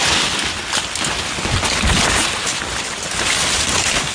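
Leafy brush and stems swishing and crackling as a person pushes through dense undergrowth on foot, with a heavy thump about two seconds in.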